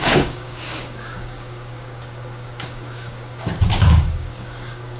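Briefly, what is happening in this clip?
Electric dog clippers humming steadily while a frightened Australian shepherd struggles on a grooming table.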